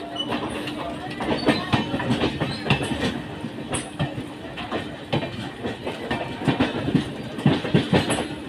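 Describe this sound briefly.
Two passenger trains running side by side: steel wheels clattering over rail joints and points in an irregular run of knocks, over a continuous rumble and a steady hum.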